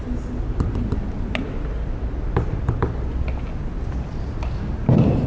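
Scattered light clicks and taps of kitchen utensils being handled during food prep, with a short, louder, noisy knock or rustle about five seconds in.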